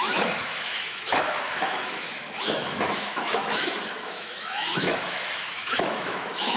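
Radio-controlled monster trucks driving over wooden ramps and a concrete floor: a series of sharp knocks and thuds as wheels and chassis hit the ramps and floor, with the trucks' electric motors rising in pitch as they speed up.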